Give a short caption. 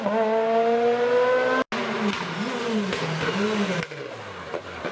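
Rally cars' engines at a hairpin. First a Renault Clio rally car accelerates away.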